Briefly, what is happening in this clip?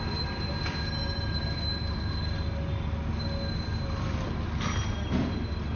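Steady rumble of street traffic with a few faint, thin high whining tones that come and go, and occasional light clicks.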